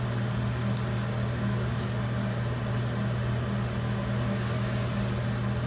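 Steady low hum of room background noise, with one faint click about half a second in.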